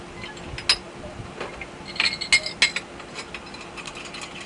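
Metal spoon clinking against the sides of a glass measuring cup while stirring milk into the liquid. There is one sharp clink about a second in, a quick run of clinks around the middle, and lighter taps after that.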